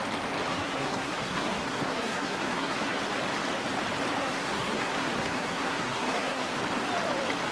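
Shallow rocky creek running over stones in small rapids: a steady, even rush of water.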